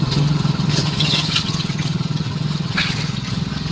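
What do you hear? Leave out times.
A low, steady engine hum that slowly fades, with a few brief crunches and rustles of dry leaf litter.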